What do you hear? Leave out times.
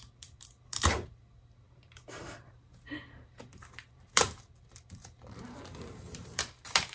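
Plastic shrink wrap being torn open and peeled off a cardboard Apple iPad Air box: a string of short sharp rips.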